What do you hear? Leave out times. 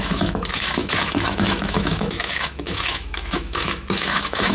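Spatula stirring cake batter in a stainless steel mixing bowl: quick, irregular scraping and clicking of the spatula against the metal.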